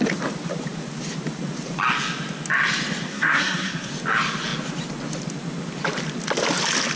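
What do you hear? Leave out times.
Handling noise on a kayak over a steady hiss.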